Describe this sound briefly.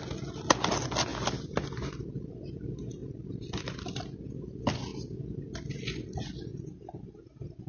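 Cardboard phone box being opened: seal stickers tearing.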